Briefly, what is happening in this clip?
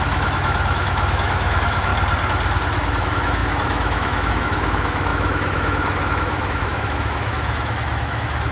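1958 Massey tractor engine idling steadily, with an even low firing beat throughout.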